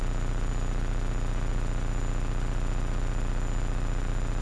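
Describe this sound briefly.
Steady engine and rotor noise inside the cabin of a Hummingbird kit helicopter in cruise flight: a constant low drone with a fast, even pulsing.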